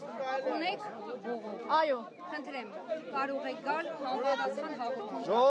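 Speech only: several people talking over one another at close range in a crowd.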